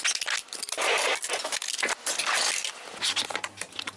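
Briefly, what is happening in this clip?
Rapid clicks, clacks and rattles of photo studio gear being handled: metal light stands knocking, and a lens being fitted to a camera body.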